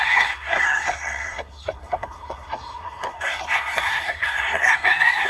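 Game roosters crowing, several long crows overlapping one after another, the last one falling in pitch near the end.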